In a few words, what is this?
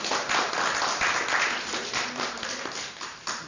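applause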